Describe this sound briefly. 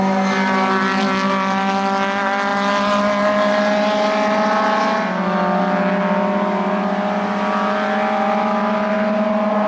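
Small four-cylinder 1300 cc touring race cars (Lada and Zastava) running at full throttle past the trackside, several engines overlapping. Their engine notes climb in pitch as they accelerate, with brief drops at the gear changes.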